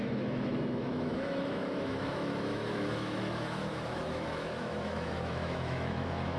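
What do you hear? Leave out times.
Race pickup truck engines running at low speed, a steady engine drone.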